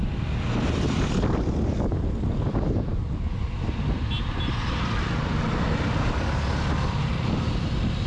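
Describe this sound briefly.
TVS Apache RTR 160 4V motorcycle's single-cylinder engine running on the move, with wind rushing over the microphone.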